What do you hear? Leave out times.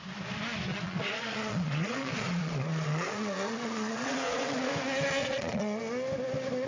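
Rally car engines at high revs on a loose dirt stage, pitch climbing and dropping through gear changes over three separate passes, the first from an Opel Astra rally car.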